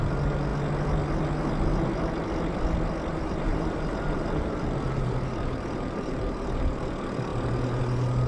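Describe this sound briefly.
Electric bike motor whining while riding.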